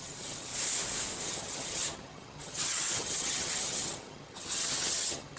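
Hands rubbing and smoothing Mod Podge-coated fabric flat on a journal cover board: a series of hissing rubbing strokes, each a second or so long, with short pauses between.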